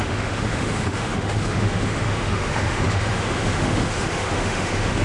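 Fishing charter boat's engine running with a steady low hum under heavy wind noise on the microphone.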